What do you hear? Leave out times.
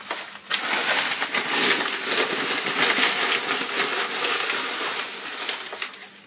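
Plastic bags of soil being handled and crinkled as they are cut open.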